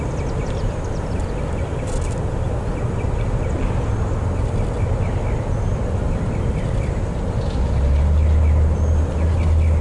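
Diesel locomotive at the head of a freight train approaching: a steady low engine rumble that grows louder about seven seconds in. Faint bird chirps sound over it.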